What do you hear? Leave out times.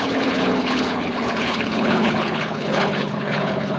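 General Motors-built TBM Avenger's Wright R-2600 Cyclone 14-cylinder radial engine and propeller in a fly-past.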